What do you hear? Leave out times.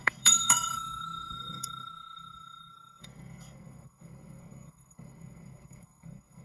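A metal spoon knocks a few times on the rim of a stainless steel pot as semolina dumplings are dropped into the soup.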